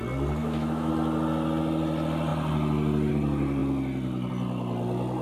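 Car engine sound, pitch falling back from a rev in the first half-second, then held at a steady drone that fades near the end.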